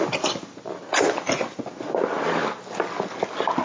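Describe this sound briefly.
Small cardboard box being pulled open and handled: flaps scraping and snapping, with irregular sharp clicks and rustles.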